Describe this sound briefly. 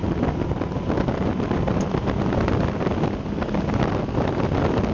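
Caterham Seven race car's engine running hard at racing speed, heard onboard under heavy wind noise on the microphone.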